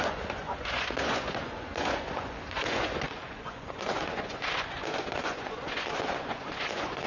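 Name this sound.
fireworks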